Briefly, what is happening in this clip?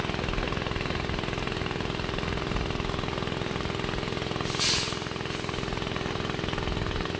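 Lorry's diesel engine running steadily at idle over the steady hiss of rain on a flooded road.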